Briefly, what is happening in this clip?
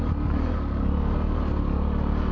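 Macbor Montana XR1 125cc single-cylinder four-stroke engine running at steady, moderate revs as the trail bike rides along.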